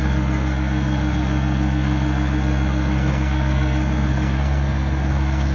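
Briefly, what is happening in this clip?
Excavator's diesel engine running steadily at raised revs while its bucket lifts a concrete slab.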